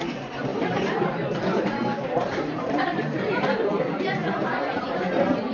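Students' chatter: several voices talking over one another, none standing out clearly, at a steady level throughout.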